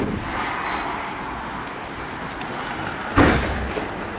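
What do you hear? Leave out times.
Renault Kadjar's door being shut.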